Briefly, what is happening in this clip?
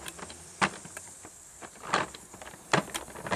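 High, thin whine of a homemade 1:64-scale micro RC crawler's tiny electric motor and gearbox.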